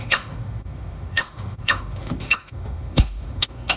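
Sharp metallic clicks and knocks, about seven spaced irregularly and loudest a little after three seconds in, from a 15 mm socket wrench being worked on the engine's bolts to break them loose.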